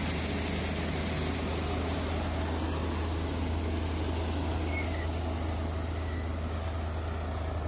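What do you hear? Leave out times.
Tractor-driven wheat thresher running steadily.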